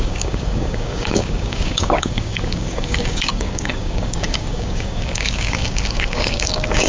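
Close-miked eating of chicken soup taken by spoon: chewing with a few sharp clicks, then a slurp from the spoon lasting about a second near the end.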